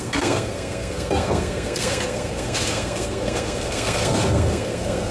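Kitchenware handled: a handful of separate clinks and knocks of dishes and utensils, the loudest and fullest near the end, over a steady low hum.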